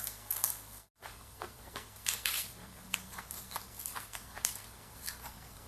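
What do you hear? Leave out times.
Close-miked eating sounds: chewing, with short crisp crackles and rustles of a lettuce leaf being torn and folded in the fingers.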